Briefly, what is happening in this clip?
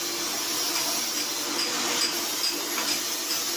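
Steady whir of an electric workshop machine motor running, with faint light ticking over it.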